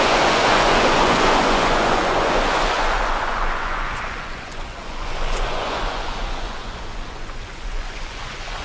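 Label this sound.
ocean waves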